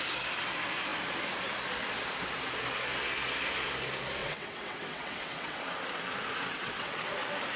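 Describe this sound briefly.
OO-gauge model trains running on the layout: the steady hum of their small electric motors and the rolling of wheels on the track.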